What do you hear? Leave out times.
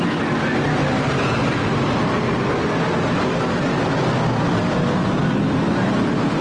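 A pack of F1 stock cars racing together, their V8 engines running in a loud, steady din with no let-up.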